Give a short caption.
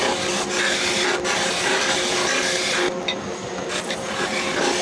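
JET drum sander running with its dust collection, a steady hum under a rasping sanding hiss as glued-up segmented wooden rings are fed through to flatten them.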